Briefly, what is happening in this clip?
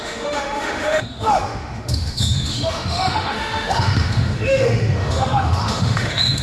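A basketball bouncing and dribbling on a hardwood gym floor during play, with scattered knocks, under indistinct shouts and chatter from players and spectators, all echoing in a large gymnasium.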